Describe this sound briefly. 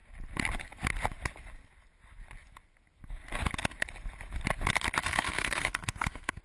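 Loud handling noise from a GoPro camera in its housing strapped to a dog playing in snow.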